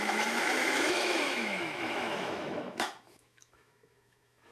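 Vitamix blender running at full power, blending frozen banana with protein powder, flaxseed and water. The motor's pitch rises and falls, and it cuts off suddenly about three seconds in.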